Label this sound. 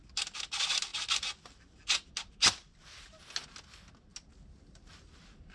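impact driver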